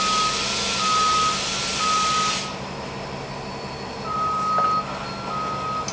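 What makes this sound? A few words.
backup alarm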